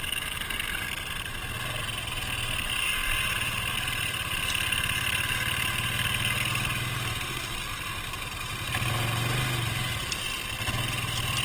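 ATV engine running steadily at low revs, rising briefly about nine seconds in.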